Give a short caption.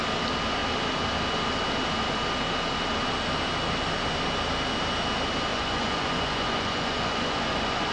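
R32 subway car standing with its doors open, its onboard equipment running in a steady loud whir with two constant high-pitched whines.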